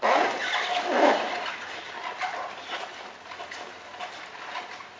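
Manual hand-crank juicer being cranked as its plastic auger crushes spinach leaves. It starts loud and uneven for about the first second and a half, then settles into a steadier grinding with small clicks.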